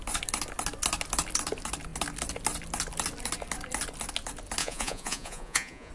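A fork beating thick pancake batter of flour, milk and eggs in a metal bowl: rapid clicking and tapping of metal against the bowl, thinning to a few clicks about five seconds in.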